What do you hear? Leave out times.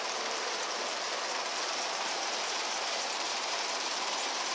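Tractor-drawn 4U-160 vibrating potato harvester at work: a steady mechanical rattle from its shaking rod-grid sieve and drive, with soil and potatoes tumbling over the grid and the tractor engine running.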